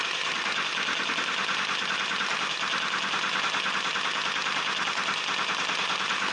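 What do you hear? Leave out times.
Electric gel ball blaster firing on full auto.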